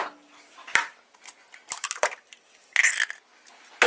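Eggs being cracked into a mixer bowl of batter: a handful of short, sharp cracks of breaking eggshell spread over a few seconds.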